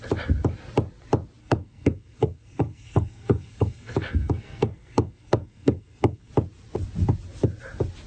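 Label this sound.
patting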